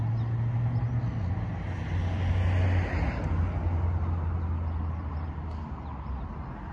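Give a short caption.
V/Line N-class diesel-electric locomotive hauling a carriage set past at close range, a loud engine rumble with wheels on rail.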